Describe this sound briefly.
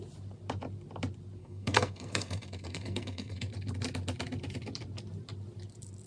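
Small precision screwdriver driving screws into the bottom cover of a Lenovo Y700 laptop: quiet ticking and scraping of the bit and screw threads.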